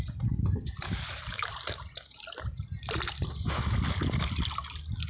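Shallow muddy water sloshing and splashing as a bamboo-framed push net is worked and lifted through it by a wader, in irregular bursts that grow louder about halfway through.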